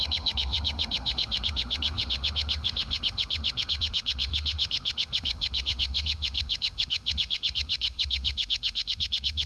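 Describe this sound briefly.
Kingfisher nestlings calling nonstop in a rapid, high, steady chirping trill, with a low intermittent rumble underneath.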